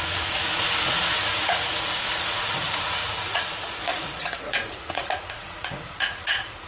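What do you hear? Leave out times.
Milk cream sizzling as it is poured into a hot aluminium kadai.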